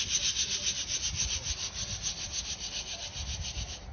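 Fast, even, rhythmic rasping scrape at about six strokes a second, stopping abruptly near the end.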